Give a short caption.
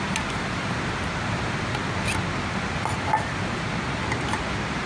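Steady outdoor rushing noise, broken by a few sharp clicks.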